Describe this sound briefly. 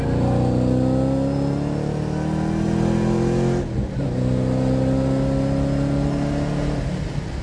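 Forced-induction car engine heard from inside the cabin, accelerating hard around a race track.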